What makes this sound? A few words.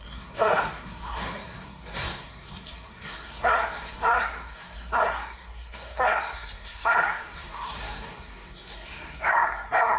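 dog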